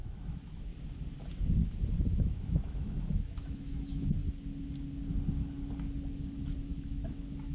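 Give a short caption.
Outdoor lakeside ambience: an uneven low rumble.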